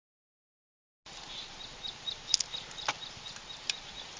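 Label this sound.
ambience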